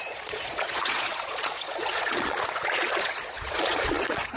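Feet wading through a shallow stream, water sloshing and splashing with each step, the splashes getting louder in the second half.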